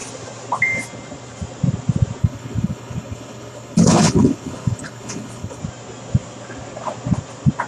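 Cardboard box being opened and handled: the lid and flaps scraping and rustling, with light handling clicks and one loud rustle about three and a half seconds in.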